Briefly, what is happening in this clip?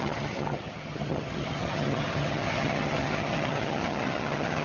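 Sea surf breaking and foam rushing up and draining off the sand, stirred up ahead of a tropical storm.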